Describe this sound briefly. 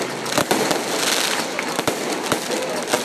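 Fireworks display.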